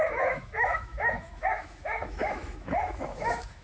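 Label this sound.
dog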